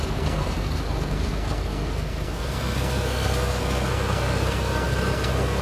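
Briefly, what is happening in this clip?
Ford farm tractor's engine running steadily under load as it tows a forage chopper and wagon, its sound changing slightly at a few points.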